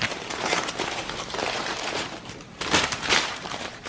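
Paper sandwich wrapper crinkling and rustling as a sub is handled and unwrapped, loudest about three seconds in.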